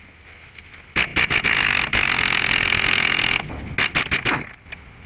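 Pneumatic impact wrench hammering on a Subaru's 32 mm front axle nut to break it loose: one continuous burst of about two and a half seconds starting about a second in, then a few short blips of the trigger near the end.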